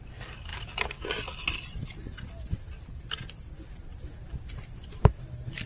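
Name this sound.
insects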